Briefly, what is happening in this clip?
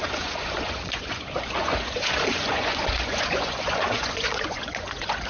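Water splashing from a swimmer's front-crawl arm strokes and kicks: a continuous wash with many short splashes.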